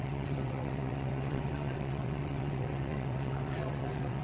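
Steady low mechanical hum, unchanging throughout, over faint background noise.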